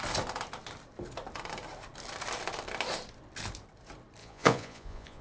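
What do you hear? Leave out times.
A cardboard hobby box of trading cards being torn open and its foil card packs pulled out, with crinkling and tearing of packaging in two stretches.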